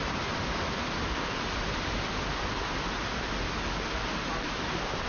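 Steady, even rush of flowing water, with no separate events standing out.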